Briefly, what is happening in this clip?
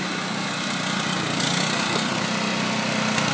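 Exmark Metro 48 walk-behind commercial mower's engine running steadily while cutting grass.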